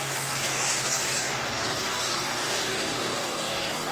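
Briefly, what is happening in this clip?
Heavy diesel engines of tracked armoured vehicles driving past in a column.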